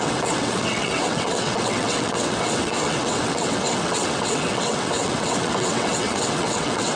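Pencil scratching on paper in quick, short, evenly repeated strokes, about four a second, as tufts of fur are sketched onto a drawing.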